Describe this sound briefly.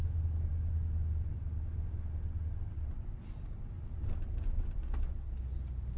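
Steady low engine and road rumble heard inside the cab of an older pickup truck while it is driven, with a few short clicks.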